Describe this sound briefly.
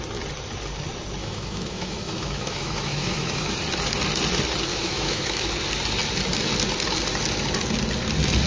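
N gauge model freight train, an EF65 electric locomotive hauling container wagons, running past on plastic track: a steady rattling hiss of small wheels on the rails with the low hum of the model's motor.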